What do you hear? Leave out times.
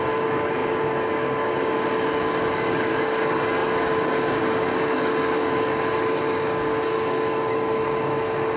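Metal lathe turning down a weld on a hydraulic cylinder rod with a round button insert. A steady running tone from the lathe sits under the hiss of the cut and the flood coolant spray.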